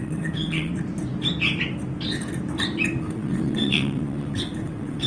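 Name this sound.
bulbul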